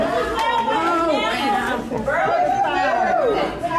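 Several people talking over one another: loud, indistinct chatter in a room.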